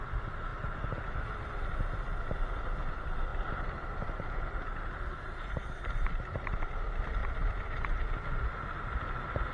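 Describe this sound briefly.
Electric scooter ridden at speed on asphalt: wind buffeting the microphone and tyre rumble, over a steady high whine from the electric motor.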